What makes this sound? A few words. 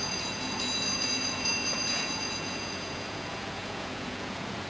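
background noise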